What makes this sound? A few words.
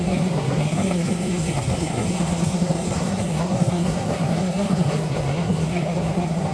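passenger train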